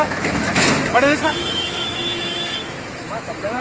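A vehicle horn sounds one steady note, held for about a second and a half, with people's voices before and after it.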